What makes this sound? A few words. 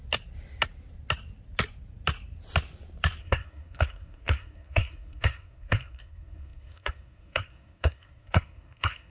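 axe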